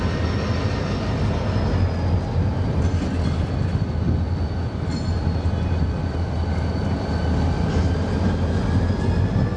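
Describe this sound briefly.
Freight train passing: the low, steady rumble of diesel locomotives and the wheels of empty covered hopper cars rolling over the rails. Faint high whining tones slowly rise and fall above it.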